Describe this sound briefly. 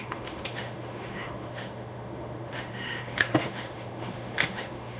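A man biting into and chewing a slice of cheese pizza close to the microphone, with soft mouth clicks and smacks, over a steady low hum.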